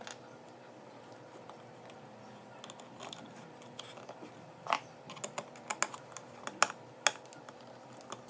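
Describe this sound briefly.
Irregular light clicks and taps of crimped wire terminals and insulated leads being handled and set down against a wooden bench and the inverter board, over a faint steady hum.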